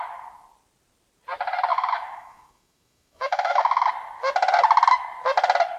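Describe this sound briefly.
Sandhill cranes calling as they fly south on migration.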